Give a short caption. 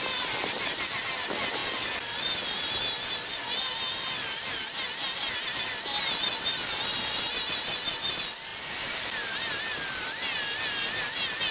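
Electric angle grinder with a sanding attachment running against a large wooden workpiece: a high motor whine that wavers in pitch as the tool is pressed and moved, over a steady hiss of abrasive on wood.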